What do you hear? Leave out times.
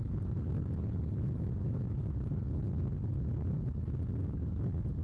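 Steady, loud rumble of wind and road noise from a car moving at highway speed.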